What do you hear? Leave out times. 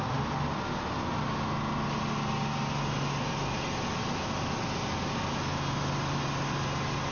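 Circular sawmill machinery running with a steady engine drone.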